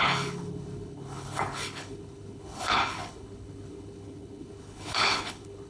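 A knife slicing through fresh strawberries and striking a wooden cutting board: four separate cuts a second or two apart, the one near the middle loudest.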